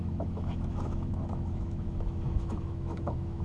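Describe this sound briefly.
A boat's motor idling with a steady low hum.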